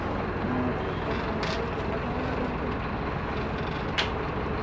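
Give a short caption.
City bus interior.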